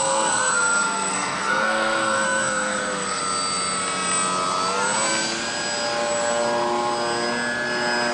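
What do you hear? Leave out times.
Brushless electric motor and 10x5 propeller of a foam-board RC plane in flight: a whine that rises and falls in pitch with throttle changes and passes.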